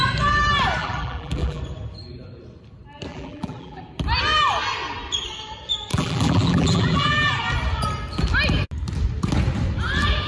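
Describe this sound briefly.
Volleyballs being struck and bouncing on a wooden gym floor, sharp smacks echoing in a large hall, with players calling out between hits.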